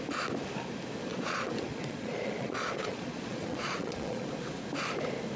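AMBU resuscitation bag squeezed by hand to ventilate an infant manikin through its ET tube: a short puff of hissing air about once a second, five times, with small clicks, a manual ventilation rate of about 55 breaths a minute.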